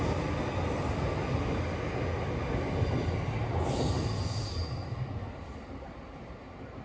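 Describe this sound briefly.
JR East E231-1000 series electric commuter train running past at speed: steady rolling noise of wheels on rail, with faint high tones on top.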